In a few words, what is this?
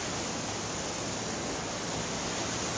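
ambient noise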